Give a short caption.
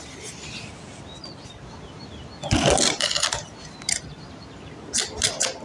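Linen flax tow (plumbing hemp) pulled apart and torn from a bundle by hand: a few short, dry rustling and tearing bursts, with scattered light clicks in between.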